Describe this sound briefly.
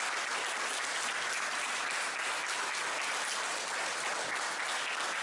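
Audience applauding, steady and sustained, starting abruptly right after the speech ends.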